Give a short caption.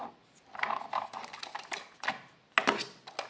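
Hard plastic toy being handled: irregular clicks, knocks and rattles as a toy skateboard with its Spider-Man figure is turned over, the figure taken off and the battery compartment opened.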